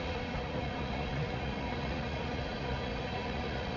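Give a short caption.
Empty coal cars of a long freight train rolling past on steel rails: a steady rumble with a continuous metallic squeal of several held high tones.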